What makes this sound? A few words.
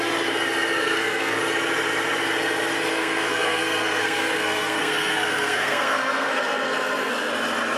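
vehicle engine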